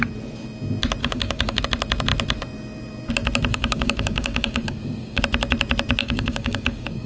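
Typing on an NK65 Entry Edition mechanical keyboard with a clear case and 62 g Koala tactile switches lubed with Krytox 205g0. Quick runs of keystrokes come in bursts of about a second and a half with short pauses between, and a fourth run starts near the end.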